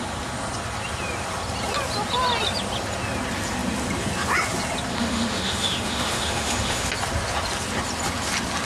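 Standard poodle puppies playing, giving faint short high squeaks and whines in small clusters over a steady outdoor background. A single sharp click about seven seconds in.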